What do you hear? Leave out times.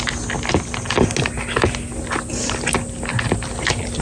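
Cats eating dry kibble from bowls: irregular crisp crunches and chewing clicks.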